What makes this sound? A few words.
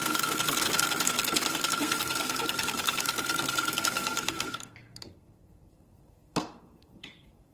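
sewing machine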